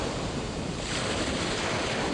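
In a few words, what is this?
waves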